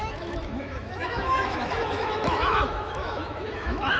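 Voices calling out and talking in a large, echoing hall, with no clear words.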